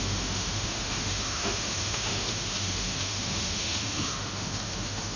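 A steady hiss with no distinct sounds standing out, easing slightly near the end.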